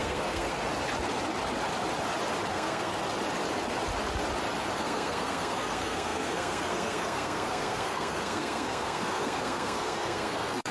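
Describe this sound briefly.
Shallow creek rushing steadily over cobbles and gravel riffles.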